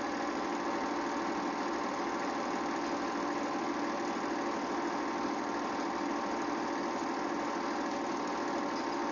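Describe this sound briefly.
8mm film projector running with a steady mechanical whir and hum.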